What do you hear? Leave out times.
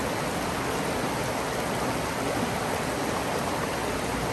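Creek water running in a steady, even rush.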